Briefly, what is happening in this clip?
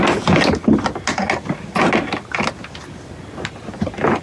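Scattered light clicks and taps of small objects being handled, irregular.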